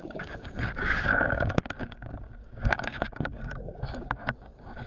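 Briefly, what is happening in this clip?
Scuba diver breathing through a regulator underwater.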